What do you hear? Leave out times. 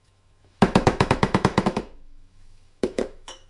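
Glass canning jars and utensils being handled as raw chicken is packed down into them.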